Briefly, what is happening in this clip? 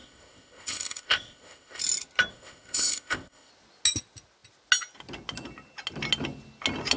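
Socket ratchet wrench clicking as it works bolts loose on a tractor's rear linkage.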